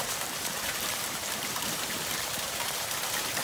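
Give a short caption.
Heavy rain falling steadily: a continuous hiss of drops with small scattered patters.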